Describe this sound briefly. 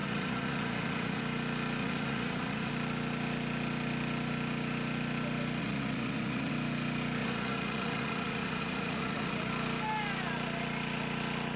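A small engine droning steadily at one constant speed, with a few faint brief knocks.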